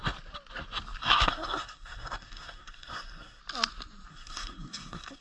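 Dry reeds and brush crackling and crunching in scattered clicks as someone pushes through them at a pond's edge. About three and a half seconds in comes a short falling voice sound, and a brief murmur follows about a second later.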